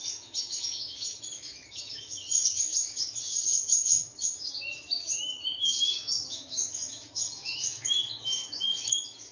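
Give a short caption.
Sunbird singing a quick, continuous run of high-pitched chirps and short twittering slides.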